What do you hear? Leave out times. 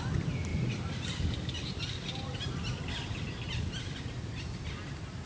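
Outdoor ambience of scattered short, high chirping calls, a few of them gliding in pitch, over a steady low rumble.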